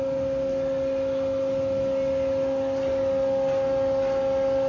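Hydraulic power unit of an automated honing machine whining steadily while the stroker drives the honing head forward through the barrel. A second, higher tone joins about halfway through as the sound grows slightly louder.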